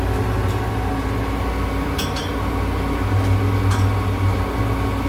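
Steady low machine hum from the inhalation-therapy equipment running in the mist-filled cage, with a few faint light clicks about two and three and a half seconds in.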